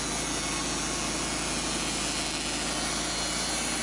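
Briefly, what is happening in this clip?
Wood-Mizer LT35 portable band sawmill running steadily on its engine.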